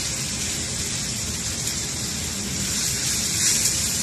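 Chicken pieces sizzling steadily in a hot frying pan as they are sautéed and stirred.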